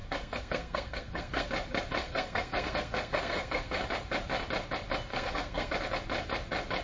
National Chiang Kai-shek Memorial Hall, Taipei - percussion instrument
Students are practicing percussion instrument, Sony PCM D50 + Soundman OKM II
台北市 (Taipei City), 中華民國, 3 May 2013